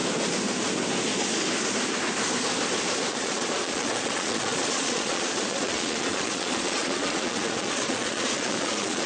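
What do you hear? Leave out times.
Several steam saddle-tank locomotives at the head of a passenger train working hard together, their exhausts merging into one steady, dense thrash. Heard from an open carriage window, with the train's running noise underneath.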